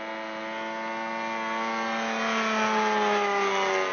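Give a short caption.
Radio-controlled model Spitfire flying overhead, its engine and propeller running steadily with the pitch drifting up and down as it turns and passes.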